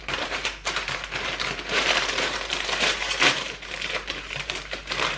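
A plastic Cheetos Crunchy snack bag crinkling and crackling as it is handled and pulled open, in a dense run of quick crackles that is loudest in the middle.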